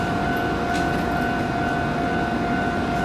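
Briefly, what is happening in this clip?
Nankai 8300 series electric train standing at the platform, its equipment giving off a steady high-pitched whine with an overtone over a low hum.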